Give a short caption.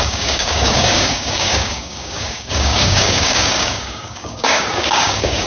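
Paint roller loaded with joint compound being worked up and down a textured wall on an extension pole.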